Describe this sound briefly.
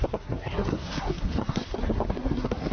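Wind buffeting the microphone over calm shallow sea water.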